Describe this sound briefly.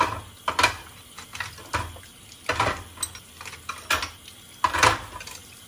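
Dishes being washed by hand in a kitchen sink: plates and utensils clinking and knocking against each other and the sink, with water running and splashing.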